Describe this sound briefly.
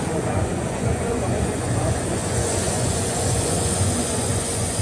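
Flow Mach 200 waterjet cutting head running: a steady hiss and rush of the high-pressure water jet cutting a metal plate over the water tank.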